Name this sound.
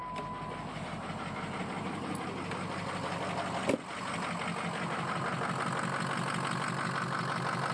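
diesel engine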